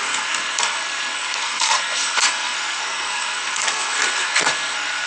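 Plastic clicks and knocks of a disc being laid onto an open CD/DVD drive tray and the tray being handled, sharpest about two seconds in and again near the end, over the steady whirr of the computer's fans.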